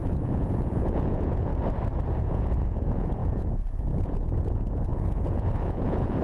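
Wind buffeting the microphone outdoors: a steady low rumble with no clear motor whine, easing briefly about three and a half seconds in.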